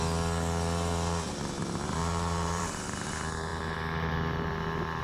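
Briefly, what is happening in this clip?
Small go-kart engine running and revving in repeated bursts.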